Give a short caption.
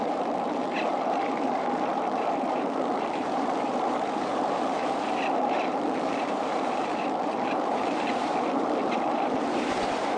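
Steady rush of airflow over the onboard camera microphone of a Cularis electric glider gliding with its motor stopped, with faint scattered ticks.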